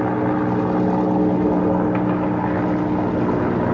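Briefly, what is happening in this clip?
A military helicopter droning overhead with a steady engine and rotor tone.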